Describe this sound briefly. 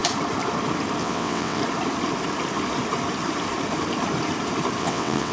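Steady rushing of a small river cascade spilling over rocks.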